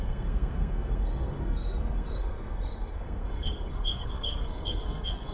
Fisksätra Holme - Le train train des oiseaux
Les oiseaux de Fiskisland ne sont pas perturbé par le train.